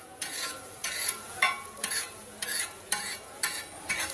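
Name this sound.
spatula on griddle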